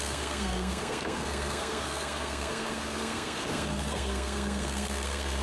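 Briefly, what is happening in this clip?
Diesel engines of a Shantui SD13 crawler bulldozer and a Zoomlion ZE210E hydraulic excavator running under load, the engine note rising and falling as they work. There are a few sharp knocks of stone and steel.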